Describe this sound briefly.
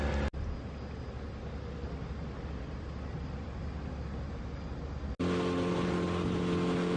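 A small motorboat's engine running at a steady pace, with a low rumble of wind and water under it. The sound shifts abruptly several times as short clips are cut together.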